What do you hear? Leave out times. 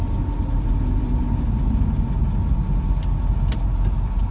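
Steady low engine and road rumble of a vehicle being driven, with a few faint clicks.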